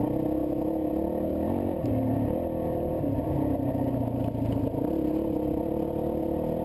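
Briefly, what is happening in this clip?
Honda CRF450X dirt bike's single-cylinder four-stroke engine running continuously under way.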